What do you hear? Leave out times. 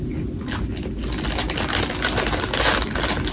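Bubble wrap and plastic packaging being handled, crinkling and crackling irregularly.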